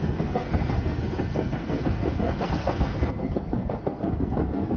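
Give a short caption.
Passenger train running at speed: wheels clattering over the rail joints under a steady rolling rumble, heard from on board.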